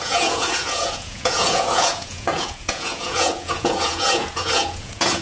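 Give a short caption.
Chopped garlic sizzling in hot oil in a wok while a metal spatula stirs and scrapes it around.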